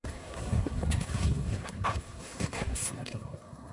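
A dog's sounds close by, among low rumbling and a few short sharp noises, with a brief hiss about three seconds in.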